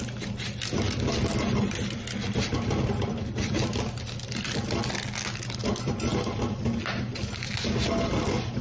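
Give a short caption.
Hands rubbing seasoning into a raw whole chicken in a disposable aluminium foil tray: soft squishing of the meat and crinkling of the foil.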